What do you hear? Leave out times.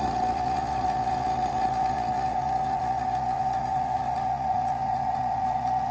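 Oil-lubricated vacuum pump running steadily, a loud hum with a strong high whine, pulling the air out of a resin degassing chamber.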